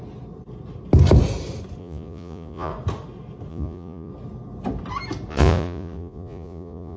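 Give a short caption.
A plastic water-filter dispenser handled on a stone countertop: several sharp knocks and clunks of the plastic being set down and moved.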